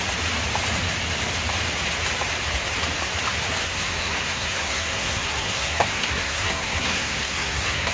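Steady outdoor background hiss, even and unbroken, with a low flutter underneath and a few faint clicks, one about five and a half seconds in.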